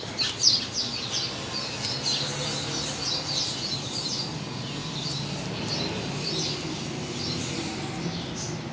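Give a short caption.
Small birds chirping in the background, many short high chirps in quick succession, over a faint low hum.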